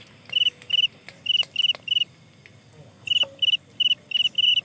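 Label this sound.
cricket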